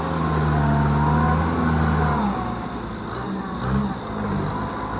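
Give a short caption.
Kubota M6240SUH tractor's diesel engine running under load as it drags a rotary tiller through wet paddy mud, its note wavering up and down.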